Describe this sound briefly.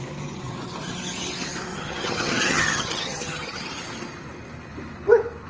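Reely ARX540 RC dirt bike running over a gravel road.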